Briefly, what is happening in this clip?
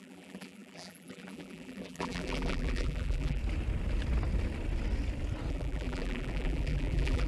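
Haibike electric mountain bike descending a rocky dirt trail, heard from a handlebar-mounted camera: wind rushing over the microphone as a heavy low rumble, with the bike knocking and rattling over bumps.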